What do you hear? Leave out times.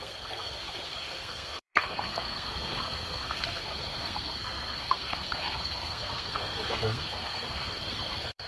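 Wood campfire crackling with fine irregular pops, over a steady high insect chorus at night. The sound cuts out for an instant several times.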